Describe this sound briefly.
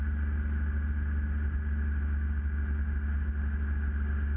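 Triumph Tiger Explorer 1200's three-cylinder engine running steadily at an even cruising speed, mixed with wind and road noise.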